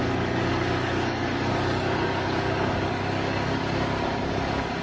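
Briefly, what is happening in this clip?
Sports motorcycle engine heard from a tank-mounted camera while riding, its revs rising and falling through the bends, under a steady rush of wind noise.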